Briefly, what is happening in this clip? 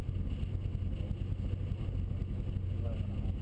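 Rally car's engine idling steadily, heard from inside the stripped cabin, with no revving.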